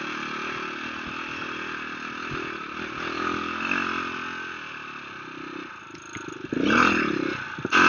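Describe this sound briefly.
Dirt bike engine revving up and down as the throttle is worked over rough ground, with scattered knocks and rattles from the bike.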